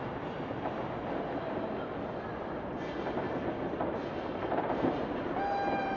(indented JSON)
{
  "title": "NEW YEAR Fireworks 1800-078 Lisboa, Portugal - 2021 NEW YEAR Fireworks",
  "date": "2020-12-31 23:53:00",
  "description": "New year 2021 fireworks. Recorded with a SD mixpre and a AT BP4025 (XY stereo).",
  "latitude": "38.76",
  "longitude": "-9.12",
  "altitude": "95",
  "timezone": "Europe/Lisbon"
}